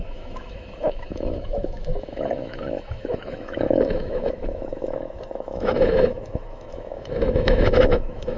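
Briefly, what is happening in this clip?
Muffled rushing and sloshing of water heard from a camera inside an underwater housing as a spearfisher swims, swelling and fading, with many sharp clicks and knocks from gear touching the housing.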